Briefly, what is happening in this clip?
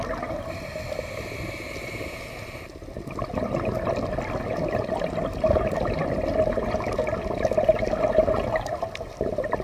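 Scuba diver breathing through a regulator underwater.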